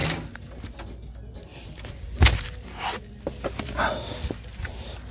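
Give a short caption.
Handling noise from a hand-held camera being carried and moved: scattered knocks, scuffs and rustling.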